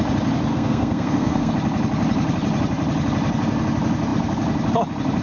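Motor of a narrow wooden boat running steadily under way, a continuous low engine drone with a fast, even pulse.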